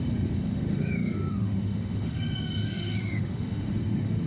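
Two high-pitched kitten meows, a short falling one and then a longer, level one, from stray kittens begging for food. A steady low rumble runs underneath.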